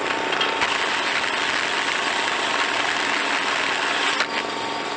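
Wood-Eze firewood processor running steadily, with a thin steady whine and a few sharp knocks.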